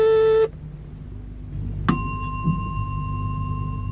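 A lift call-button buzzer sounds for about half a second. About two seconds later a single bell ding rings out and fades slowly, the lift arriving, over a low hum.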